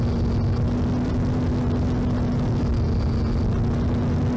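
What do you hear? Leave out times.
Electric motor and propeller hum of a small FPV drone, heard from its own onboard camera: one steady tone whose pitch drifts slightly up and down with throttle, over a constant rush of wind on the microphone.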